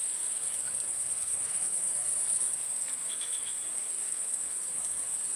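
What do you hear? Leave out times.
Steady high-pitched chorus of insects, trilling with a fine pulsing texture. A few faint short chirps come and go over it.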